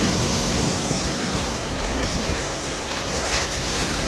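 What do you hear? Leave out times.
Bay water surging and sloshing in the enclosed space under a covered deck, with a hollow echo.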